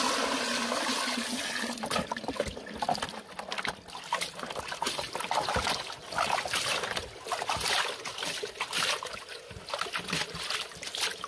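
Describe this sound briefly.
Water splashing and sloshing in a plastic tub as a gold pan of gravel is washed and shaken under the water.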